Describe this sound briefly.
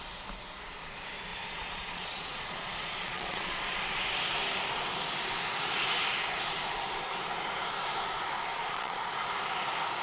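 Walter M601 turboprop engine of a Turbine Legend starting up.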